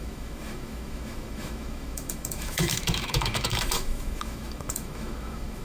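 Computer keyboard typing: a quick run of keystrokes about two to four seconds in, with a few single clicks before and after.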